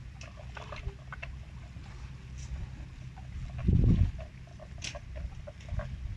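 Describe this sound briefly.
Water buffalo grazing close by, heard as irregular low sounds of cropping grass and chewing.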